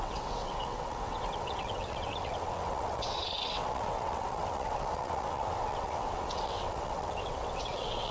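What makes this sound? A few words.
bird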